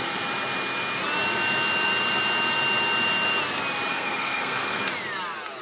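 Hoover Jovis cordless handheld vacuum cleaner running with a steady high motor whine, not too loud. About a second in the whine steps up in pitch and gets a little louder, then drops back near four seconds; about five seconds in it is switched off and the whine falls away as the motor spins down.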